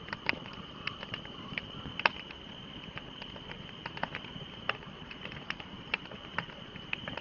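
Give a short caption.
Wood fire of burning logs crackling.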